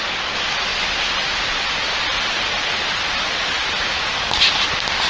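Steady rushing hiss of flowing river water, with a quick cluster of brief sharp sounds about four seconds in.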